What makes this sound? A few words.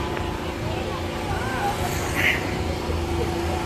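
firecracker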